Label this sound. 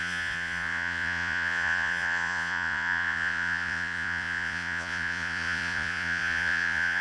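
motorcycle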